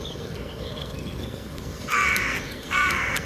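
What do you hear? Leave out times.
A crow cawing: two harsh caws in quick succession.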